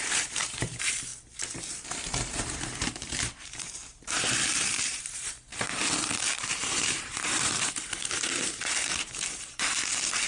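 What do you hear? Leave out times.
Dry, paste-coated floral foam being crushed and crumbled in bare hands: a dense crunchy crackling of many small cracks, with a few brief breaks.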